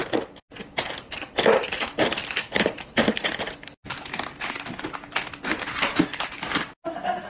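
Plastic-wrapped chocolate bars crinkling and tapping in quick, irregular handling as they are stacked one after another into a refrigerator door shelf.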